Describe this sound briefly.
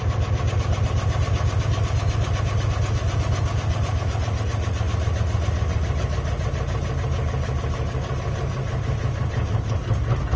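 Beko AquaTech front-loading washing machine spinning its drum at high speed with a heavy hoodie inside: a loud, steady motor and drum rumble with a fast, even pulsing.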